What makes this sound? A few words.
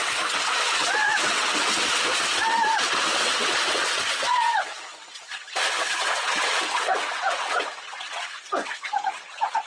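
water splashing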